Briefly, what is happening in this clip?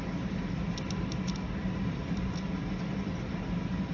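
Steady cabin noise of an Airbus A319 taxiing: a low, even rumble from the jet engines at taxi power and the cabin air.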